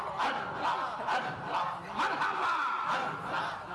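Jalali zikr: many men chanting together forcefully in a loud, dense mass of voices, led through microphones.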